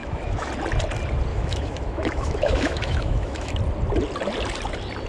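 Kayak paddle working the water: irregular splashes, gurgles and drips beside a plastic kayak hull, over a steady low rumble.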